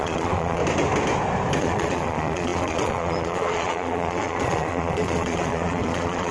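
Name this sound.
train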